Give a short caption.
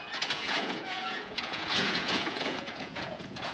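Steel cattle squeeze chute being opened with its lever to release a heifer: repeated metal clanging and rattling of the gates and bars.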